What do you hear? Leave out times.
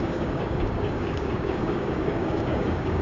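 New York City subway car running, a loud steady rumble and rattle heard from inside the car.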